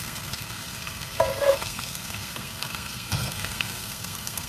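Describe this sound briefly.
Cabbage sizzling in a frying pan while it is stirred with metal tongs, which clink against the pan several times.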